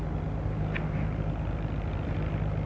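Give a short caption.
Distant Sikorsky S-92A twin-turbine helicopter in flight, heard as a steady low drone from its rotors and engines.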